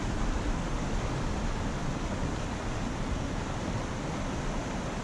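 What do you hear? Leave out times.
Fast mountain creek rushing over rocks: a steady whitewater hiss.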